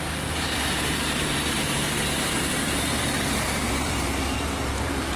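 Diesel locomotive engine running with a steady low drone as it hauls a short passenger train along the track.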